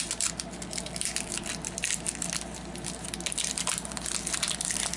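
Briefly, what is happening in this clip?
Hockey card pack wrapper being torn open and crinkled by hand.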